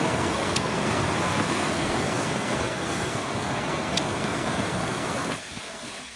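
A four-pack of small handheld fireworks burning together, giving a loud steady fizzing hiss as they throw sparks; the hiss dies down about two-thirds of the way through and a single sharp bang comes near the end.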